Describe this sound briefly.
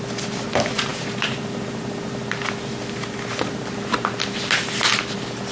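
Paper instruction leaflet being handled and unfolded, crinkling and rustling.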